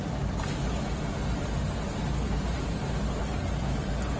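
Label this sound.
frying meat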